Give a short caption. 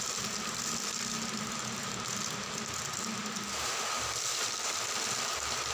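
SP36 superphosphate fertiliser granules poured from a plastic bag into a plastic water bottle: a steady rattling hiss of granules running down into the bottle.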